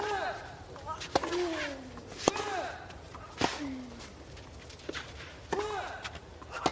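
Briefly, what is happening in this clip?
Tennis rally on a clay court.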